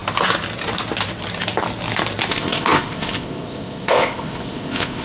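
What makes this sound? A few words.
card pack wrapper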